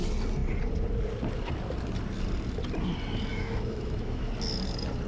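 Boat's outboard motor running steadily under way, with wind and water noise over it. A thin, high, steady whine joins near the end.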